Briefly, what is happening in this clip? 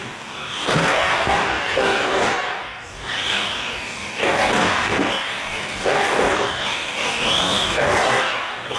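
Indistinct voices echoing in a large hall, mixed with the running of a radio-controlled monster truck driving on a concrete floor. The sound swells and fades irregularly throughout.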